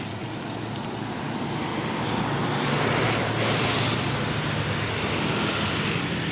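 Road traffic passing close by: cars and trucks going past with a steady rush of tyre and engine noise, which grows louder about two and a half seconds in.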